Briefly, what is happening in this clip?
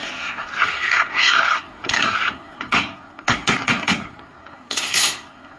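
Metal spoon stirring rice in boiling water in a stainless steel pot, scraping and clinking against the pot.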